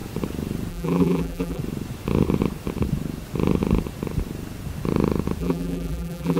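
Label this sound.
cat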